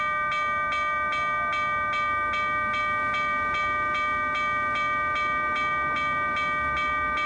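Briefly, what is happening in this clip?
A level-crossing warning bell rings rapidly and without a break. Under it.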